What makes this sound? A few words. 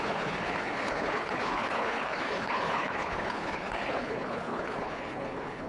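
applause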